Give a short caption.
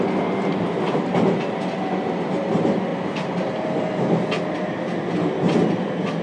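JR Kyushu 303 series electric train running, heard from inside motor car MoHa 303-1.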